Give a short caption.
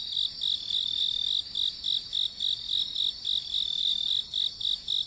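Cricket-like insect chirping.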